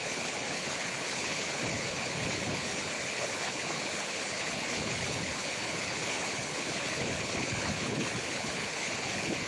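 Steady rushing roar of the Parvati river's fast, silty rapids.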